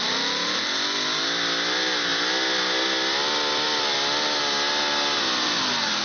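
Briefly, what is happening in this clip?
Supercharged V8 engine of a super modified two-wheel-drive pulling truck at full throttle, pulling a weight-transfer sled. Its pitch rises, wavers up and down.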